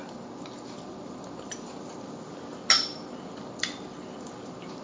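A metal fork set down in a bowl with one sharp clink about three seconds in, followed by a lighter tap just under a second later, over quiet room tone.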